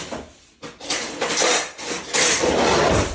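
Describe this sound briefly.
A kitchen drawer sliding open and shut with cutlery rattling as a spoon is fetched, in several short bursts.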